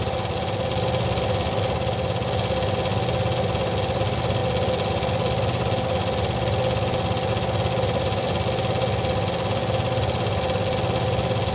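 A small motor running steadily: a constant mechanical whirr with an even hum.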